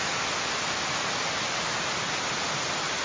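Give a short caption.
Waterfall on granite rock: a steady rush of water pouring down the rock face.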